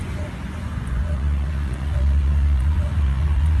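Low steady rumble of outdoor background noise, fuller in the second half, with faint short pips about once a second.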